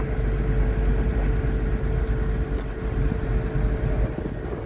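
Heavy diesel machinery running steadily, a low rumble with a held humming tone over it that eases slightly near the end.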